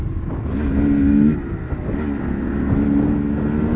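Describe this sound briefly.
Off-road vehicle engine running on a trail, its pitch rising and falling again and again as the throttle is opened and eased off.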